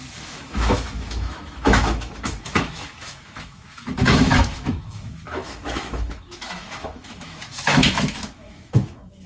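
Groceries being unpacked: a string of knocks and short rustles as packages are handled, pulled from a woven shopping bag and set down on a kitchen worktop, with a fridge door being opened near the end.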